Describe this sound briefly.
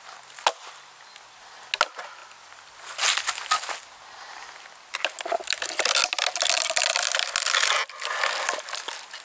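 Wooden maul knocking at a split in an ash log.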